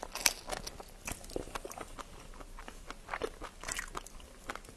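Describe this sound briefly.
Close-miked crunching and chewing of whole shell-on prawns: many sharp, irregular cracks of shell being bitten, mixed with wet chewing.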